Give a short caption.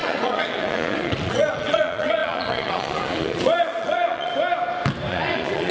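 Basketball bouncing on a hardwood gym floor during a game, with players' and spectators' voices carrying through the hall and short, sharp knocks scattered throughout.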